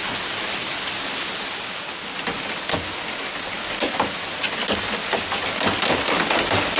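Rain falling: a steady hiss with separate drops ticking sharply on the wooden deer blind, coming more and more often from about halfway through.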